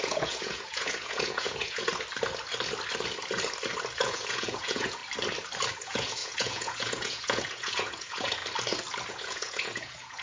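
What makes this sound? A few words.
pouring liquid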